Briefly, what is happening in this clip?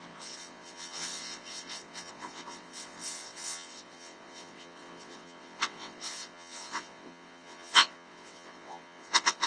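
Metal offset spatula smoothing whipped cream over a cake top, with soft scraping and parchment rustling.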